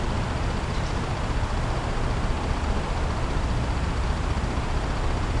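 Steady background noise: an even rushing hiss with a low rumble underneath, unchanging throughout, with no distinct knocks or clicks.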